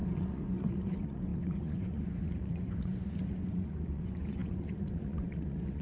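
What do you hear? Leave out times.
Kayak on open water: paddle strokes and water splashing and lapping against the hull, with occasional small drips and knocks.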